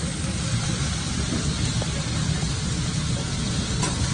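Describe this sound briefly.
Metal ladle stirring and scraping food around a carbon-steel wok, with steady sizzling from the frying and a handful of sharp clanks of ladle on wok, over a steady low rumble.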